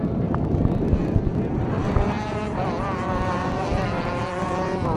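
Two-stroke racing kart engines buzzing as the karts accelerate toward the camera. The pitch climbs from about two seconds in, dips once near the end, then climbs again.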